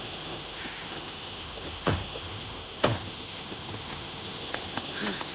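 Insects chirring steadily in a high-pitched chorus, with two short sharp knocks about two and three seconds in.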